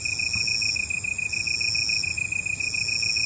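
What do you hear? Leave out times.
Night insects singing together: several steady high trills.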